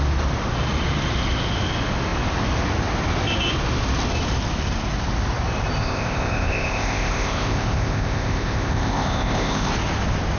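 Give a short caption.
Busy road traffic: a steady rumble of engines and tyres.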